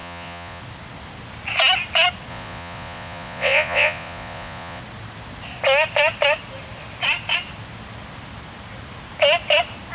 Taomi Ln., Puli Township - Frogs chirping
Frogs chirping, Ecological pool
Zoom H2n MS+XY